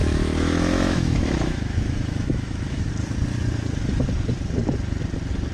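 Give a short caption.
Small single-cylinder pit bike engines running under way, the nearest one rising and falling in pitch as the throttle is worked, with rattling from the bike over rough ground.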